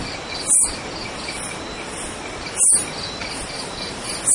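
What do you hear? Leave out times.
Insects calling.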